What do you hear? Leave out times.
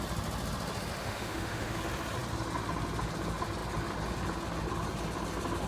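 ЛАЙТ S-800 wood-shaving machine running, its spinning rotor cutting slab wood into thin shavings: a steady machine hum under a loud cutting noise.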